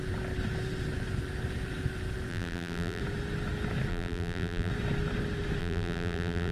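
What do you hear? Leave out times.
A Sea-Doo personal watercraft's engine runs steadily at speed under a dense rumble, with wind noise on the microphone.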